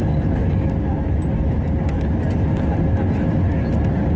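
Airbus A320 cabin noise heard from a seat over the wing: a loud, steady jet engine drone and rumble while the airliner rolls along the ground, with a faint steady hum tone riding on it.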